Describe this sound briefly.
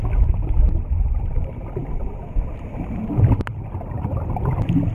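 Underwater noise with the microphone submerged.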